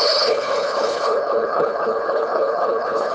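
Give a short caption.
Electric hydraulic pump of a LESU radio-controlled hooklift truck with loader crane, running steadily with a whine while it works the crane grab and the hook arm.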